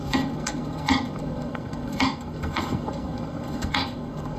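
Kitchen knife dicing cucumber on a cutting board: about six separate sharp knocks at irregular intervals as the blade strikes the board.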